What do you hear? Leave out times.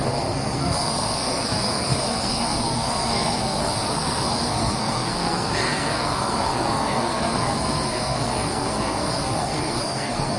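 Steady high-pitched evening insect chorus of crickets or similar insects.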